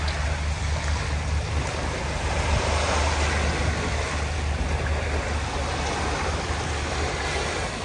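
Steady rushing of wind and sea surf, with a constant low rumble underneath.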